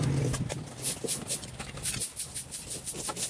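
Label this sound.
scraping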